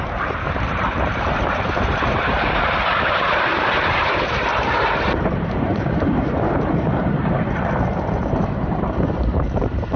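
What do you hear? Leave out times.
Jet noise of a Tupolev Tu-160 bomber on its landing roll, rough with wind buffeting the microphone.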